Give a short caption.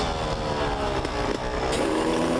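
Two-stroke dirt bike engine, heard from the rider's helmet. It revs up and down over and over, its pitch rising and falling as the throttle is worked along the trail.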